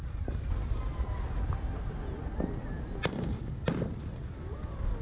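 Fireworks bursting in the air: two sharp bangs a little over three seconds in, about half a second apart, with fainter pops before and after over a steady low rumble.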